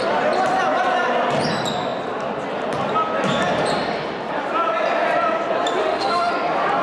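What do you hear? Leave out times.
A basketball game in an echoing gym: the ball bouncing on the hardwood floor against a steady din of spectators' voices and shouts.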